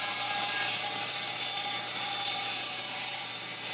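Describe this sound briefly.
Table saw running and cutting oak panels to size.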